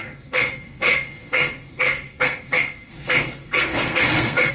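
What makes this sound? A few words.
animal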